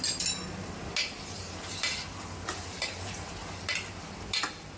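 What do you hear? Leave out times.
Minced chicken and onions sizzling in a metal pot while a steel spoon stirs in chopped tomato.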